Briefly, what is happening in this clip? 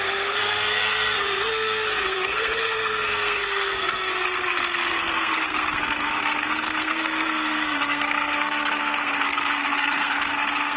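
Yamaha R6 sport bike's inline-four engine running at high revs under load, heard from an onboard camera.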